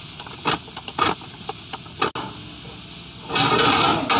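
Wooden spatula scraping and knocking against a stainless steel skillet while stirring shredded Brussels sprouts. A few separate strokes come first, then a run of quicker scrapes near the end.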